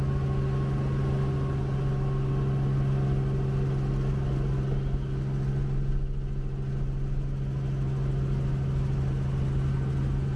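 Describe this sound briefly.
Helicopter engine and rotor running with a steady drone, heard inside the cabin.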